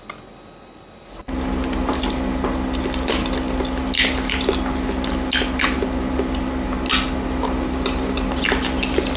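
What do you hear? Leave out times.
Close-miked chewing with soft mouth clicks, quiet.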